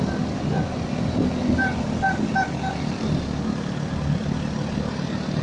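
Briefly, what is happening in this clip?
A motorcycle engine running steadily on the move, with road noise.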